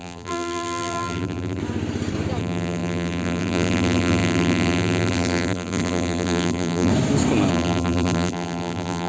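A vehicle horn toots once, briefly, about half a second in, followed by an engine running close by, its rhythmic low note swelling loudest around the middle and again near the end, with voices in the background.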